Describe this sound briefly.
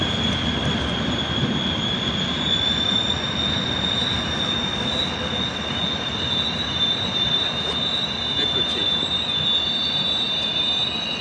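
Passenger train rumbling into a station platform and slowing, its wheels and brakes giving a long high-pitched squeal that holds steady.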